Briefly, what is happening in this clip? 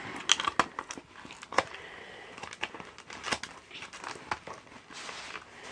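Cardboard and clear plastic toy packaging crinkling and rustling, with irregular light clicks and snips as scissors cut away the tape holding the toy in.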